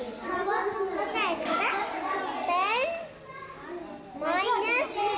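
A young boy talking, with a pause of about a second midway.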